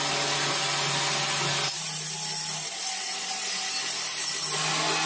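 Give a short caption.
Table saw running and cutting a plywood sheet.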